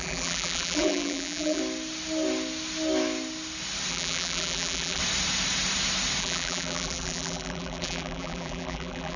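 Locomotive multi-chime air horn sounding four short blasts, each a chord of several tones, over the steady running hum of the locomotive. A brief hiss comes just before the horn and again near the end.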